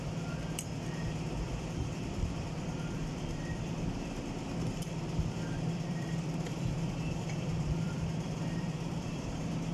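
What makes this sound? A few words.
machine hum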